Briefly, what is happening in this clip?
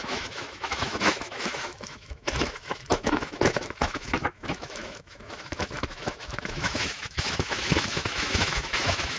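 Bubble wrap being pulled apart and unwrapped by hand, the plastic tearing and crinkling in irregular bursts.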